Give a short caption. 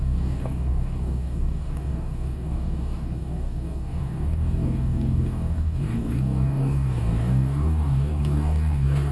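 Jeep engine running under load over rough ground, its pitch rising and falling as the throttle is opened and eased off, over a steady low rumble. A few sharp knocks come through now and then.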